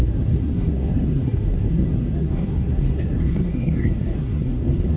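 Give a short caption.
Steady low rumble of a jet airliner's engines and airflow heard inside the passenger cabin while climbing out after takeoff.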